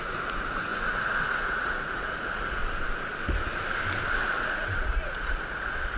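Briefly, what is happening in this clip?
Whitewater rapids rushing steadily around a kayak, with a few dull low knocks of water and paddle against the boat and camera.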